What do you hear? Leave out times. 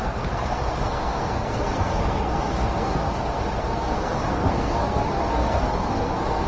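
Motorhome driving on the motorway, heard from inside the cab: steady road and engine noise.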